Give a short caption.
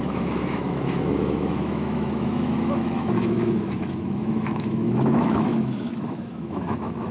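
Supercharged 5.0-litre V8 of a Land Rover Defender running at low revs as the SUV crawls up over rocks.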